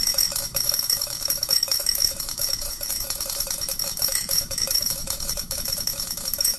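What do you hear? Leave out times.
A 10-sided die shaken hard inside a clear drinking cup held closed by hand: a fast, continuous rattle of the die striking the cup walls, with a steady ringing tone from the cup.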